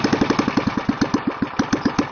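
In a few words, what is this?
snowblower engine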